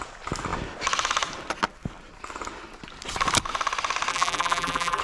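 Airsoft replica firing on full auto: a short rapid burst of shots, then a longer burst of about two seconds near the end.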